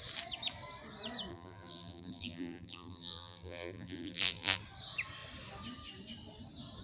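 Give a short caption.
Young Aseel chicks peeping and chirping over and over in short high calls.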